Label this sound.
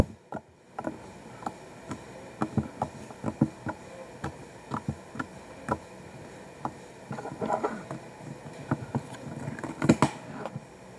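slime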